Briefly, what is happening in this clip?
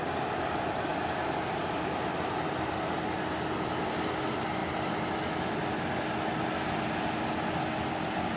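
Kubota compact track loader's diesel engine running under load with its hydraulic Vail X Series brush cutter spinning, mowing down standing corn.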